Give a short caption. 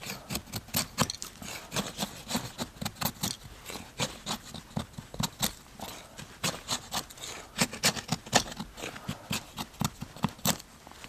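Hatchet chopping into firewood on a chopping log.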